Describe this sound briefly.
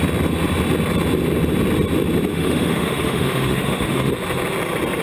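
Hexacopter's six electric motors and propellers humming in flight, heard from a camera mounted on the craft itself. The pitch shifts up and down as the throttle changes.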